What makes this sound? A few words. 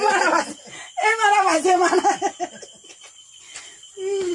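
voices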